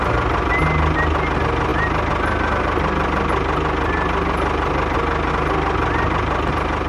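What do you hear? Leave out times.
A tractor engine runs steadily.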